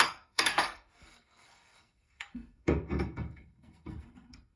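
Cordless drill driving a screw through the vanity cabinet's metal wall bracket into a wooden wall brace, in short irregular spurts, with sharp clicks and knocks in the first second.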